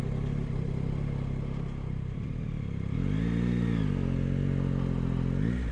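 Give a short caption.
Yamaha Tracer 9 GT's three-cylinder engine running at low road speed.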